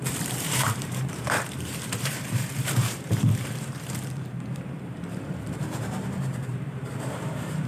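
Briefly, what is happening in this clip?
Thin plastic glove crinkling and rustling as a canvas sneaker is handled and turned over.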